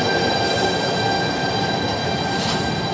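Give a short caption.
Intermodal freight train of pocket wagons loaded with lorry trailers rolling past at close range.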